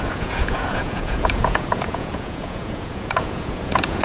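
A few faint ticks, then two sharp clicks or snaps about a second apart, the second the loudest, against otherwise quiet woods.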